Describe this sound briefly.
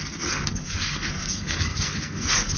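Stiff game cards sliding against one another as they are pushed through a hand one by one.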